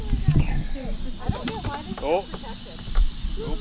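Prairie rattlesnake rattling: a steady high buzz that strengthens about one and a half seconds in and keeps going, the snake's defensive warning. Voices and laughter sound over it.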